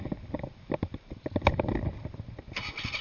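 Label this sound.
motorcycle engine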